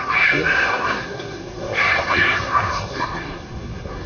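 High-pitched children's voices calling out, in two loud stretches: one at the start and one about two seconds in.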